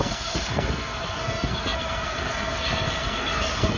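British Rail Class 66 diesel freight locomotive passing, its EMD two-stroke V12 engine running with a low rumble and a steady whine. A few light knocks come through, and the sound grows louder and busier near the end as the locomotive comes closer.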